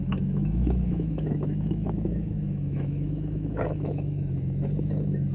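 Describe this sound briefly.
Jeep Cherokee engine running low and slow while rock crawling, blipped in about five short revs.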